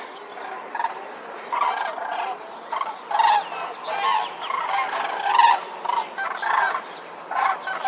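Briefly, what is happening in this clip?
A large flock of wild geese calling in flight.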